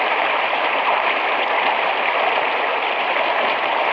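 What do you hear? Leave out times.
Shallow stream running over rocks, with water spilling over a boulder into a pool: a steady, even rush of water.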